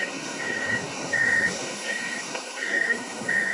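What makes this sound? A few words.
reversing alarm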